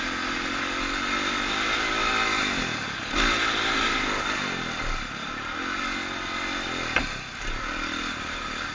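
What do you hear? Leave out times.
Dirt bike engine revving up and down as it is ridden around a motocross track, heard from on board.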